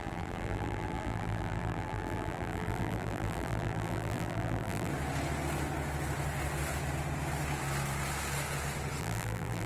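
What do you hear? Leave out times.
Bobcat T300 compact track loader's diesel engine running steadily under load while its Timber Axe forestry mulcher head spins.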